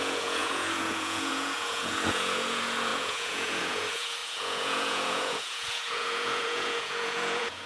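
Jigsaw cutting a rectangular opening in a plywood panel, running steadily. The cut eases off briefly twice in the middle. The cutting noise drops sharply near the end while the motor keeps running.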